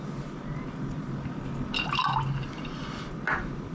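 A shot of liquor poured from a small shot glass into a glass jar of ice, a brief splash about two seconds in, then a single sharp knock as the small glass is set down on the counter.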